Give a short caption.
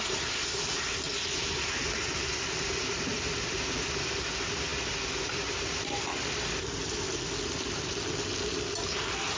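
Fish pieces sizzling as they fry in a large wok, stirred with a metal spatula that scrapes and clinks against the pan a few times.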